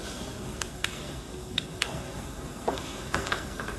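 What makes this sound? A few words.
phone handling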